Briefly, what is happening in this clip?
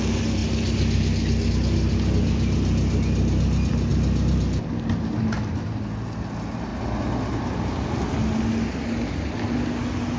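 A ZiU-683 articulated trolleybus pulling away and driving off, with a steady electric hum.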